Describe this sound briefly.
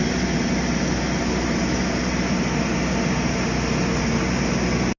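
Steady low drone of running machinery on a steel tank-building site, an even engine-like hum under a wide hiss.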